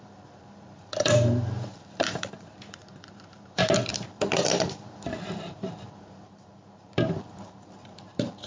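Plastic knocks and clacks from the StylPro Squeeze sponge cleaner's lid and plunger being worked over its jug. A heavier knock comes about one and a half seconds in, then a quick cluster of clacks around four to five seconds, then a few lighter clicks later on.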